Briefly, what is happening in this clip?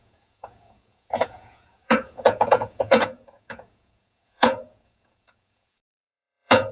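Steel L-shaped hex key clicking and clinking against the bolt and metal parts at the base of a top-load washer's agitator as it is turned and refitted stroke by stroke to tighten the agitator onto its shaft.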